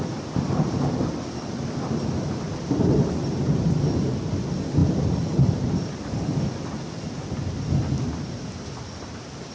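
A clap of thunder breaks suddenly and rolls on in uneven rumbling surges for most of the time, fading near the end, over the steady hiss of heavy rain.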